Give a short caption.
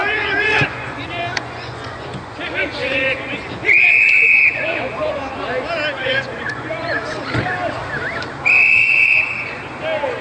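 Players and spectators shouting and calling across an Australian rules football ground.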